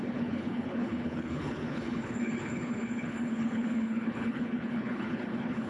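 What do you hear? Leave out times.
Soviet-built 81-714/717-type metro train standing at or drawing up to the platform: a steady low electrical hum over a continuous rumble of noise.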